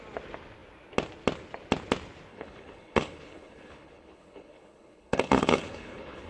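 Aerial fireworks shells bursting: a sharp bang at the start, a handful of separate bangs over the next few seconds, then a rapid cluster of bangs about five seconds in that trails off into crackling.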